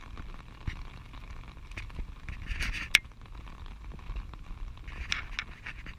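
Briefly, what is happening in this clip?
Raindrops ticking irregularly on a fabric umbrella overhead, with patches of rain hiss.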